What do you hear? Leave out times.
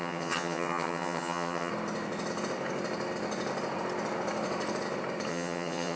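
A few light clicks and taps of hand tools on metal.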